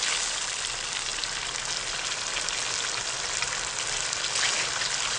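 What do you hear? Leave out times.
Butter-garlic sauce sizzling and bubbling steadily in a wok as a metal spatula stirs through it.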